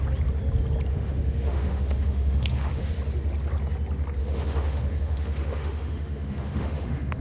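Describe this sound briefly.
Water sloshing and splashing in a shallow river, with irregular small splashes over a steady low rumble.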